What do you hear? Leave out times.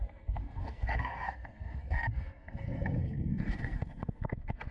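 Scuba diving heard through a camera in an underwater housing: a constant low rumble of water and handling noise, with repeated bursts of exhaled regulator bubbles and clusters of knocks on the housing.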